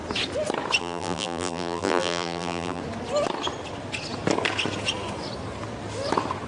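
A tennis rally on a hard court: a ball struck back and forth with racquets, about six sharp hits at roughly one every second and a half.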